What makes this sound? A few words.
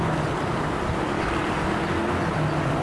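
tank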